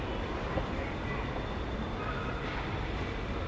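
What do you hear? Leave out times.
Steady low rumble and hum of a running vehicle.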